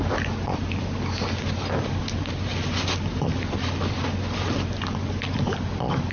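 A pug chewing and tugging at a paper tissue: irregular small bites and crunches, with two louder clicks, one just under a second in and one near the end.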